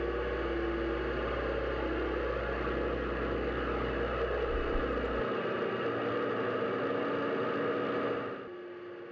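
Steady drone of propeller aircraft engines, a continuous rushing noise with a faint pitched hum. A deep hum under it cuts out a little past halfway, and the whole sound drops in level near the end.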